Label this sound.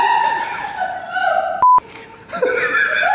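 censor bleep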